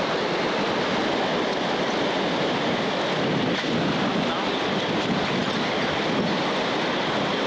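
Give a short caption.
Hurricane-force wind and driving rain, a loud steady rush of noise that does not let up.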